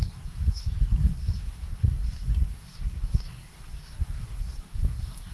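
Light wind buffeting the microphone in gusts, dying down over the few seconds, with a small bird in the background giving a short high chirp over and over, about every half second.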